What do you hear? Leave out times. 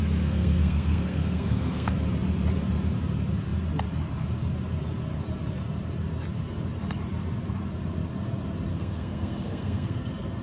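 Steady low rumbling background noise with a few faint ticks and no calls from the monkeys.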